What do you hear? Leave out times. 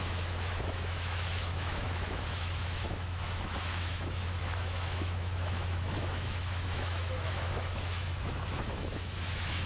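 Outboard motor of a small open fishing boat running under way at a steady speed, a constant low drone under the rush of water along the hull and wake, with wind buffeting the microphone.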